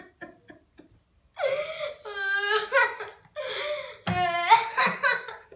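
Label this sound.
laughter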